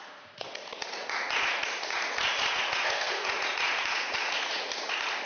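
Audience applauding: a few scattered claps that grow into steady, dense applause within about a second and a half.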